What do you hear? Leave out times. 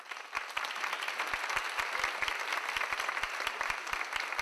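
Audience applauding.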